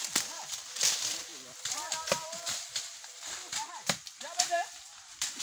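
Machete strokes chopping into brush and undergrowth: sharp, irregular strikes roughly every second or so. Voices talk in the background between the strokes.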